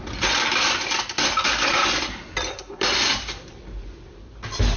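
Cutlery scraping and clinking against a plate in a couple of long stretches, then a single sharp knock near the end.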